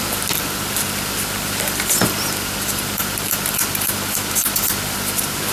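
Small pieces of cardstock being handled at a craft table: faint, with a run of about a dozen small, sharp, irregular clicks in the second half.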